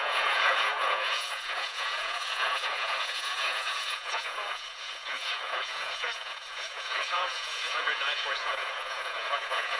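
A GE 7-2001 Thinline portable radio's small speaker plays AM band reception: steady static with a weak broadcast voice in it.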